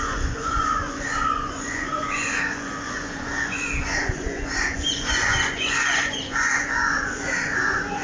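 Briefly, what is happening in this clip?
Crows cawing over and over among other birds calling, many calls overlapping.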